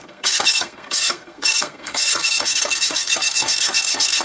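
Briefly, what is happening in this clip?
Epson LQ-300+II 24-pin dot matrix printer printing in high-speed draft text mode: a rapid, high-pitched buzz of pin strikes as the print head sweeps across the paper, broken by a few short pauses.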